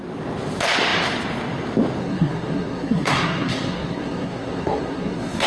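Baseball batting practice in a cage: three sharp cracks of a bat striking a tossed baseball, about two and a half seconds apart, with softer thuds between them.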